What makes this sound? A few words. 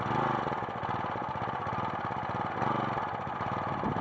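lawnmower engine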